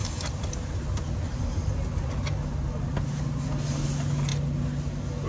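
Low steady mechanical rumble with a hum that builds through the middle and stops just before the end, over a few light clicks of a screwdriver and wire connectors being handled at an air-conditioner compressor's terminals.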